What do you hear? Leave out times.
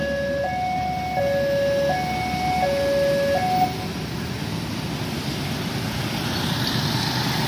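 Passenger train passing close by at a level crossing.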